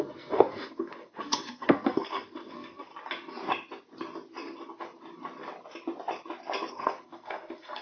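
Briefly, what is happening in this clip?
Close-miked eating of spicy stir-fried noodles.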